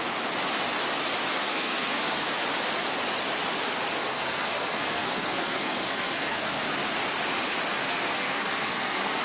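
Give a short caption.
Shallow surf washing up a sandy beach close to the microphone: a steady rush of foaming water.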